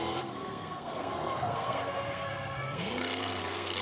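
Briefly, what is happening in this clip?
Drift car's engine revving hard and wavering in pitch as it slides through a turn.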